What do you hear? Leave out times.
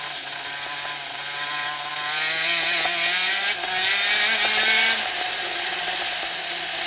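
Shifter kart engine heard onboard, its pitch climbing under acceleration and dropping back again and again as the kart shifts gears and slows for corners.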